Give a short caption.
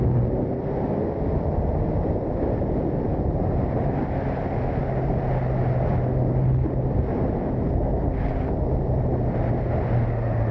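Sport motorcycle engine running under way, its pitch stepping up and down as the speed changes, under heavy wind noise on the microphone.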